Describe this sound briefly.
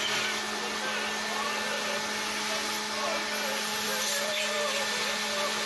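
Electric wood lathe running with a steady motor hum while a hand-held turning chisel scrapes into a large spinning wooden cylinder.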